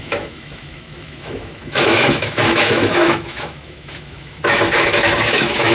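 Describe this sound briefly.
Roasting pot and its lid being handled.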